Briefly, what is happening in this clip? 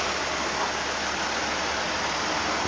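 Heavy truck engine idling steadily.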